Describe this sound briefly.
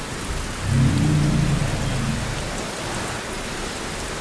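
Thunderstorm: steady heavy rain.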